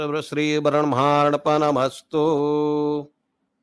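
A man's voice chanting a Hindu ritual mantra in long, drawn-out sung phrases, breaking off a little after three seconds in.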